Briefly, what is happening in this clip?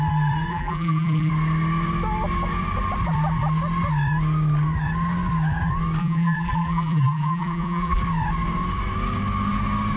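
Turbocharged Chevrolet Chevette engine revving up and down under throttle while the tyres squeal continuously through a drift.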